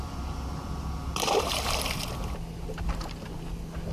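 A small spotted bass released back into the lake with a single splash about one and a half seconds in.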